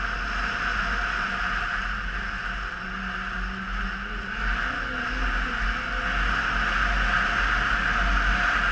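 Snowmobile engine and track running steadily at riding speed, heard from a helmet-mounted camera with wind rumble on the microphone. It gets a little louder about six seconds in.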